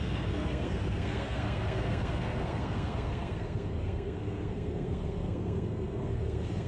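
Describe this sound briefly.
Heavy mining machinery running steadily: a P&H 4100 XPC electric rope shovel swinging and loading a haul truck, heard as a deep continuous rumble.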